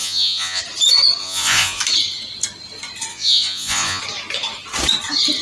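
Caged canaries giving short, high chirps, with scattered sharp clicks and brief flutters as the birds move about the wire cage.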